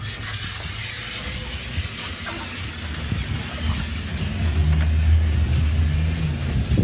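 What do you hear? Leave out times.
Steady hiss of water sprayed from a garden hose nozzle onto a soap-foamed car body.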